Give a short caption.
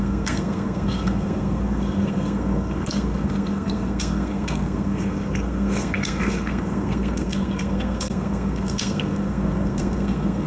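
Close-miked chewing and biting of soft oden pieces (fish cakes and tofu), with many short wet mouth clicks and squishes, over a steady low hum.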